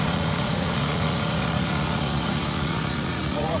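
Honda EU16i inverter generator's small single-cylinder four-stroke engine running at a steady speed, an even, unchanging hum.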